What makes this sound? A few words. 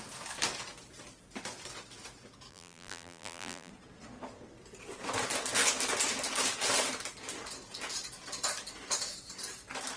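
snack packet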